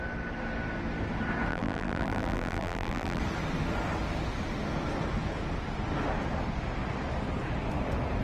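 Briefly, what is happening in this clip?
Jet airliner's engines running at climb power just after takeoff: a steady, heavy rumble that swells and fades slowly, with a faint high whine that slowly drops in pitch.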